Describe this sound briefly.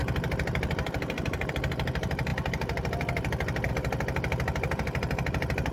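Engine of a small wooden river boat running steadily under way, heard on board: a loud, fast, even pulse that does not change.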